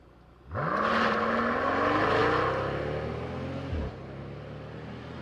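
Mercedes S65 AMG twin-turbo V12 engine coming in suddenly just under a second in, its note rising steadily in pitch as the car accelerates. About four seconds in there is a short break in the note, then a steadier, quieter engine drone.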